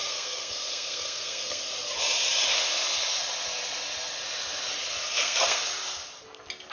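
Loud, steady sizzling hiss from the stove while marinated mutton is moved by hand into a pressure cooker. It swells for a couple of seconds about two and a half seconds in and stops about six and a half seconds in.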